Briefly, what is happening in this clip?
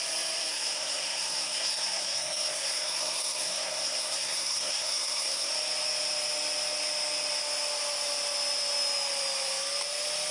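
Electric pipe threading machine's motor running with a steady whine while its die head cuts a thread on a pipe.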